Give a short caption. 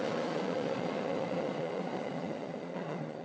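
Shirasagi limited-express electric multiple unit (681/683 series) running past.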